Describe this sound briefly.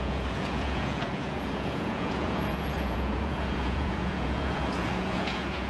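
Steady road traffic noise as cars pass close by, over a loud, continuous deep rumble.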